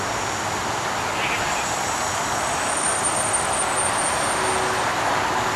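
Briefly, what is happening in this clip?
Steady highway traffic noise from passing cars and trucks.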